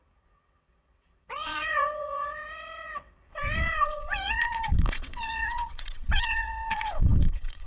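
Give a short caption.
Cat meowing: two drawn-out meows that fall in pitch.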